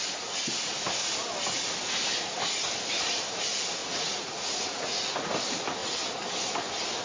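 Narrow-gauge steam locomotive working steadily under steam: a regular exhaust chuff of a little over two beats a second, with a hiss of steam and a few faint clicks.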